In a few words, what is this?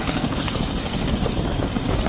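helicopter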